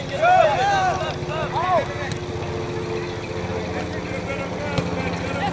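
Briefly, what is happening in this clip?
Distant shouts and calls of players across a soccer field, short and unintelligible, over a steady low hum.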